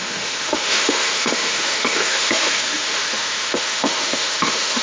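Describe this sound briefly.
Sliced onions and tomatoes sizzling in oil in a metal wok, stirred with a wooden spatula that scrapes and taps against the pan many times.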